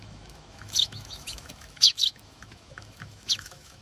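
Eurasian tree sparrows chirping: short, sharp, high chirps about once a second, some in quick pairs, with faint clicks between them.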